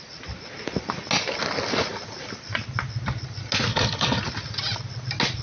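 Sharp knocks and clinks of oil palm fruit bunches being handled with metal-hooked poles and loaded into a hanging scale's basket, with three louder knocks about one and a half, three and a half and five and a half seconds in. Insects buzz steadily behind.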